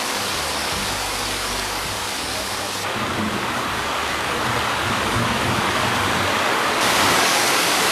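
Heavy rain, a downpour, falling with a steady, even hiss.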